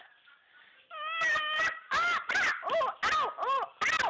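A high-pitched voice making a quick run of loud rising-and-falling squeals, starting about a second in.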